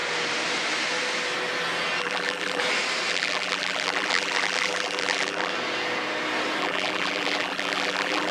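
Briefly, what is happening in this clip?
Kobelco 350 NLC crawler excavator working: its diesel engine runs steadily under load as the machine swings back from the truck and digs.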